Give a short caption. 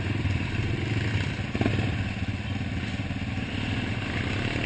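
Dirt bike engine running at steady low revs as the bike crawls over a rocky trail, with the bike rattling and knocking over the ground.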